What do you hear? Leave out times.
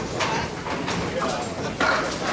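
Candlepin bowling alley ambience: scattered wooden knocks and clatters of pins and balls, with faint voices in the background.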